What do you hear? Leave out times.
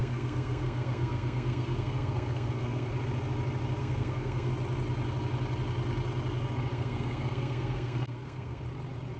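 Work Sharp Ken Onion Edition electric belt sharpener running steadily with a low hum, driving a leather stropping belt on its blade grinding attachment while a Damascus straight razor's edge is held against the belt.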